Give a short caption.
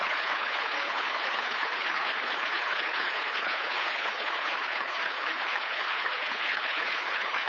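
Live studio audience applauding, a long, steady round of clapping heard on an old radio broadcast recording.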